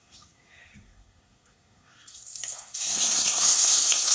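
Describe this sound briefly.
A breadcrumb-coated bread samosa goes into very hot oil and sizzles.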